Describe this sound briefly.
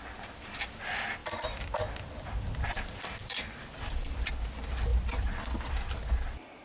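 Sharp metallic clicks and knocks of a lathe's four-jaw chuck being tightened with a chuck key on a wooden hammer handle, a handful in quick succession.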